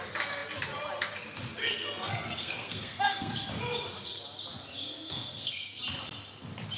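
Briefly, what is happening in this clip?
Basketball bouncing on a hardwood gym floor during live play, with repeated short thuds, and players' and coaches' indistinct shouting. All of it rings with the echo of a large sports hall.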